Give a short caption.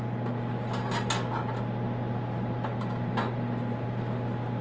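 Clicks and knocks of a fibre-optic splice-tray drawer and its lid being handled and slid into an ODF rack.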